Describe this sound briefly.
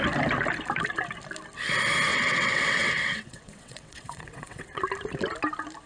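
Scuba diver breathing through an open-circuit regulator: a short, steady hiss from the demand valve on each inhale.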